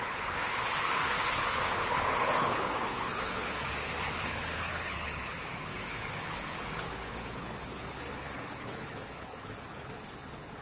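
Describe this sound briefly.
A road vehicle going by.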